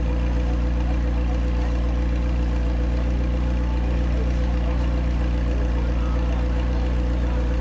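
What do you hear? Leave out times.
McLaren 720S's twin-turbo 4.0-litre V8 (M840T) idling steadily, heard close to its exhaust outlets.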